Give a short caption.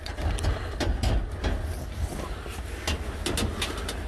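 Scattered clicks and knocks from a wire live trap holding kittens.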